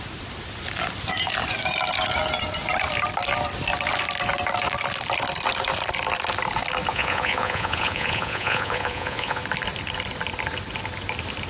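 Water poured from a pot onto ground coffee in a mesh pour-over filter, splashing and trickling through into a titanium mug. It starts about half a second in and tapers off over the last few seconds.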